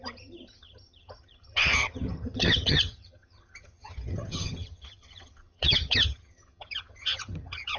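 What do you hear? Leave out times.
A feeding flock of rose-ringed parakeets giving about a dozen loud, shrill screeches at irregular intervals, with fainter calls between.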